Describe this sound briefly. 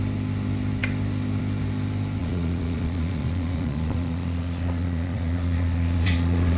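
Hot-air rework station blowing steadily with a low fan hum while the laptop's charger chip is reflowed, with two light clicks as tweezers touch the chip.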